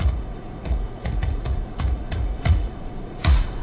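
Password being typed on a Chromebook's laptop keyboard: a run of separate key clicks at an uneven pace, with one harder key press near the end.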